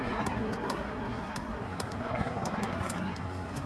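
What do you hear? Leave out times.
Ford police SUV's engine idling steadily.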